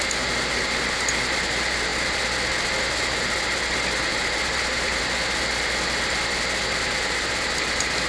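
Steady background hiss, like an air conditioner or fan running, with a few faint clicks in the first second or so.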